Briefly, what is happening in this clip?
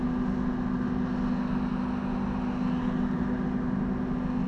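Enclosed cabin motorcycle's engine droning steadily with road and wind noise, heard from inside the cabin while cruising at constant motorway speed.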